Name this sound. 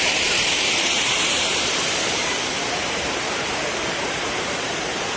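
waterfall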